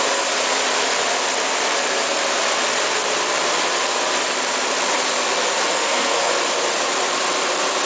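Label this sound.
diesel generator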